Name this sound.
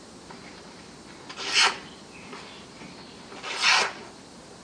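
knife cutting paper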